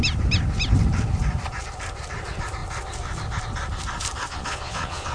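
A dog panting in quick, regular, faint breaths after a run. A low rumble sits under it for the first second and a half, then fades.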